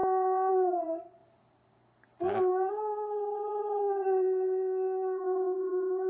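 Wolfdog howling: a long, steady howl drops in pitch and ends about a second in, then after a short pause a second howl starts sharply, rises briefly and is held steady through the rest.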